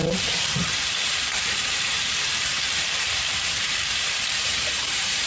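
Thin-sliced pork belly sizzling as it fries: a steady hiss with scattered small crackles.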